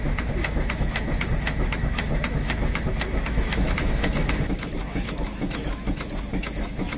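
Clayton & Shuttleworth steam traction engine running stationary, its reciprocating motion giving a steady rhythmic ticking of about five clicks a second over a low rumble. The clicking turns fainter about two thirds of the way through.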